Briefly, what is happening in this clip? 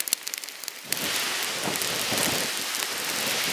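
Rain falling steadily, with individual drops ticking sharply.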